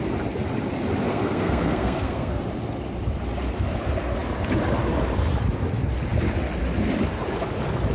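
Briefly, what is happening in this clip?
Sea waves washing against jetty rocks, with wind buffeting the microphone. A low hum comes and goes underneath.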